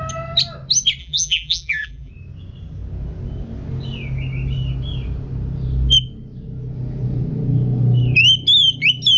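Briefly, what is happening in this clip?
Orange-headed thrush singing.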